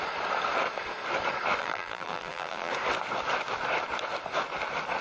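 Bicycle rolling on an asphalt road, with tyre and wind noise buffeting the microphone and scattered small clicks and rattles from the bike.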